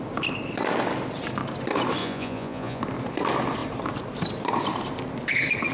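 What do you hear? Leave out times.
Tennis rally on a hard court.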